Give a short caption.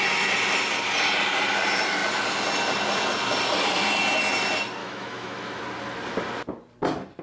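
Power-tool motor running with a steady hum.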